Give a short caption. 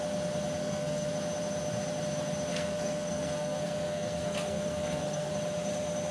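Steady room hum and hiss with a steady electrical whine, broken by a few faint soft clicks.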